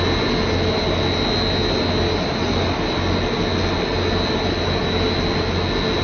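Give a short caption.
Cable extrusion machinery running steadily: a constant mechanical drone with a steady hum and a high, even whine, unchanging throughout.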